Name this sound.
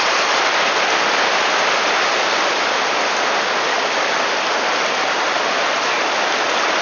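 river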